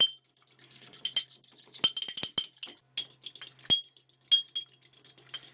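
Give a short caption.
Raw eggs being beaten with a metal fork in a ceramic bowl.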